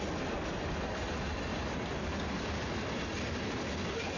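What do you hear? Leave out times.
Freight cars of a mixed freight train, covered hoppers and tank cars, rolling past: a loud, steady noise of steel wheels running on the rails.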